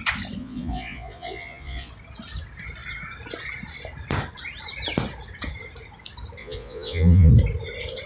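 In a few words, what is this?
engine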